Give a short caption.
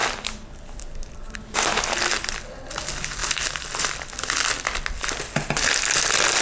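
Packaging crinkling and rustling as a delivery of nail supplies is unpacked by hand, in a long run of handling broken by a few short pauses.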